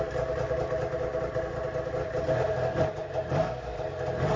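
Freshly rebuilt twin-cylinder two-stroke snowmobile engine, with new pistons and rings, running on its first start after the top-end rebuild, with a few short rises in engine speed in the second half.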